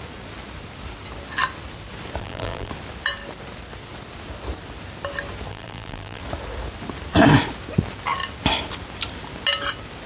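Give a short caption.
Steel spoon and fork clinking and scraping against a bowl of noodle soup during eating, in scattered short clicks.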